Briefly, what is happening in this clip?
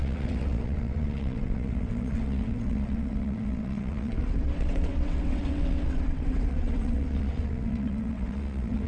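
Engine of the Arriva London bus ENX17 heard on board.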